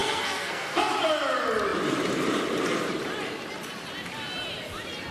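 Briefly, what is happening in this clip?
Arena crowd cheering and shouting after a point.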